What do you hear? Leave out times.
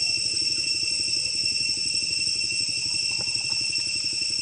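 A small engine running steadily, like a motorcycle idling, as a fast-pulsing low rumble under a steady high-pitched whine held at two or three pitches.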